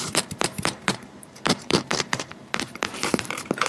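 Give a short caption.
Fingertips tapping, with some scratching, for a simulated ASMR scalp massage.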